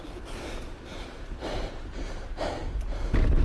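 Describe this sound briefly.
Mountain bike descending a dirt and rock trail, heard from a bike-mounted action camera.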